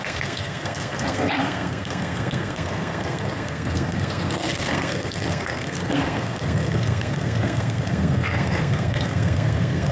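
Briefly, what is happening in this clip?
Cubed raw potatoes frying in hot mustard oil in a steel kadai: a steady sizzle. Several louder bursts of crackling come as more potato pieces are dropped into the oil.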